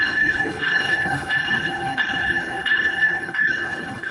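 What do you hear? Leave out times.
Amtrak passenger train pulling into the station and slowing to a stop, its wheels squealing steadily and high under braking as the coaches roll past.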